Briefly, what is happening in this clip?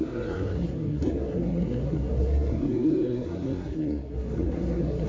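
Ford Mustang GT V8 with short-tube headers accelerating hard, heard from inside the cabin, revs climbing and dropping back several times as it runs through the gears. The header leak has been repaired, so it pulls cleanly without the exhaust tick.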